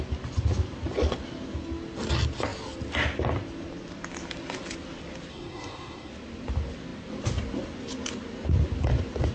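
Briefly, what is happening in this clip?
Saba bananas being peeled by hand: the peel tearing and rustling, with scattered sharp clicks and knocks from handling.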